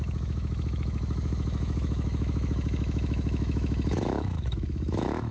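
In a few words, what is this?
motorcycle exhaust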